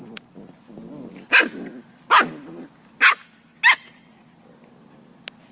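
Eight-week-old puppies play-fighting: low grumbling vocal sounds, then four sharp, loud puppy barks a little under a second apart.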